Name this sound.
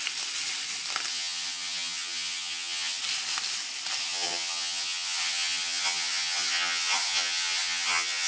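frying food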